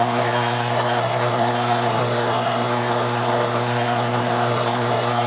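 1200-watt LG microwave oven running mid-cook: a steady, even hum.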